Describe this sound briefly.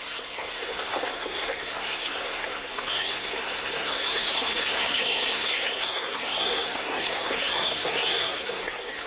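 Water trickling steadily. Small birds chirp now and then.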